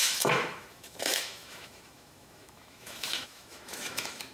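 Masking tape and a paper towel being handled on a countertop: a few short crinkles and crackles as tape is pulled and pressed along the top of a folded paper-towel pouch.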